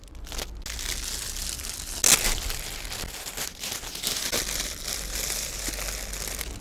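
Thin plastic bag crinkling and rustling as it is bunched and handled around a netted cured ham, with the loudest crackle about two seconds in.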